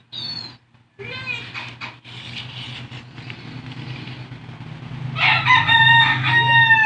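A rooster crowing: one long, loud call in the last couple of seconds that dips slightly in pitch at its end, after a few shorter calls in the first two seconds.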